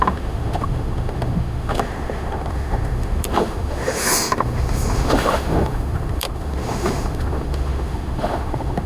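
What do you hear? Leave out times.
Ambient sound of a small fishing boat sitting on the water: a steady low hum, with a few sharp clicks and brief splashy noises.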